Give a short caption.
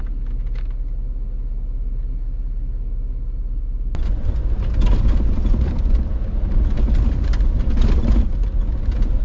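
Jeep Wrangler driving on a wet road in the rain: a steady low engine and road rumble.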